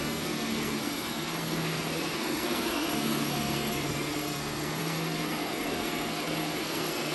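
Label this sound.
vacuum cleaner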